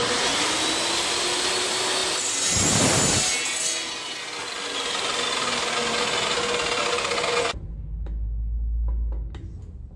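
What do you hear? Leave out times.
Cordless drill with a step bit boring through galvanized sheet-steel framing. It runs in three long bursts and a short final one, the motor's whine dipping and recovering as the bit bites into the metal.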